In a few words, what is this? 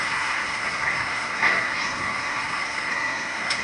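machine hum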